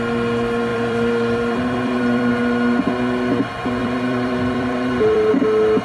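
Portable fluorescence progesterone analyzer scanning a test strip: its drive motor whines in a few steady pitches that shift in steps, with a short break about three and a half seconds in. The whine stops shortly before a brief high beep at the end.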